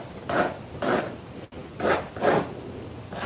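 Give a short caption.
A pencil scratching across a white painting board, sketching in the layout of a still life before painting: faint strokes in short runs of a few at a time, with pauses between.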